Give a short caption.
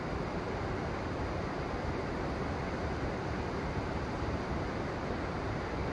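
Steady rush of river water, an even hiss that does not change.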